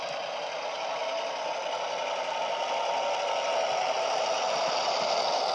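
Diesel engine sound from a DCC sound decoder in a model Irish A Class locomotive, played through a small tablet speaker, running steadily as the model moves. It grows gradually louder as the locomotive draws near.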